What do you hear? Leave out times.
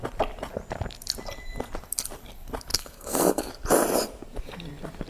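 Close-miked eating of noodles and hot-pot food: chewing, crunchy bites and wet mouth smacks at an uneven pace, with a few longer, louder slurps, picked up by a clip-on microphone at the mouth.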